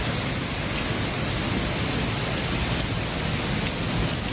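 Heavy rain pouring steadily in a thunderstorm, with a low continuous rumble underneath.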